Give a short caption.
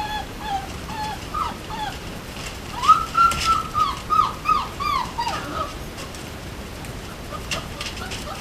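Young puppies whimpering.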